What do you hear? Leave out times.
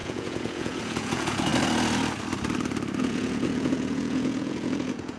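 Classic enduro dirt bikes riding past one after another, their engines revving and changing pitch as each one goes by.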